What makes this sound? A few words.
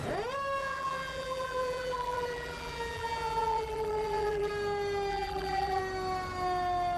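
siren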